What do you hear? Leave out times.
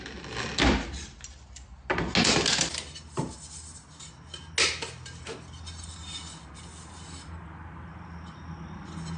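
Cordless angle grinder boring a hole through a tile.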